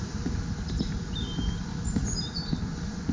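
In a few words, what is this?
footsteps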